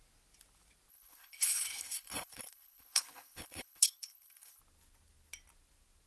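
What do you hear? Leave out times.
Copper boiler tube and hand tools handled on a metal bench vise and workbench: scattered small metallic clinks and clicks.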